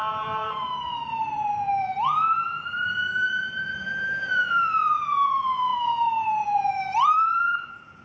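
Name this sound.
ambulance siren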